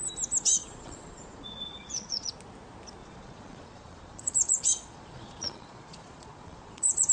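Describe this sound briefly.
Small songbird chirping in quick, high, falling notes, four short bursts of several chirps each.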